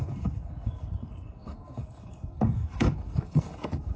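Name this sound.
knocks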